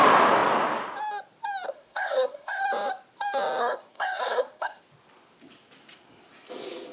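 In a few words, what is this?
puppy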